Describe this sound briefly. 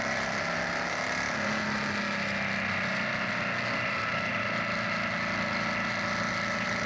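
BMW R nineT's boxer twin engine running under way, its note sliding down and back up a few times as the throttle changes, over steady wind and road noise.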